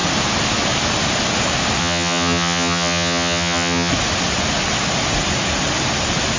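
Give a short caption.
Waterfall pouring into a rock pool.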